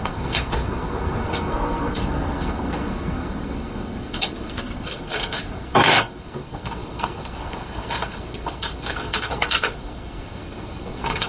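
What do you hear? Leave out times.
Short blasts of compressed air hissing from a hand-held inflator gun fed by the Parkside 24-litre compressor's hose.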